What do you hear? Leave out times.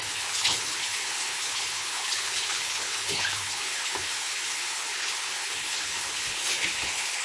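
Chicken thighs sizzling in a frying pan, a steady hiss, with a few light clicks of a utensil against the pan.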